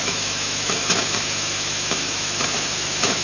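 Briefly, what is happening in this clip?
Gaggia Classic Pro espresso machine's steam wand venting steam in a steady hiss, with the vibratory pump's steady low hum underneath as it feeds water into the boiler for steam boost.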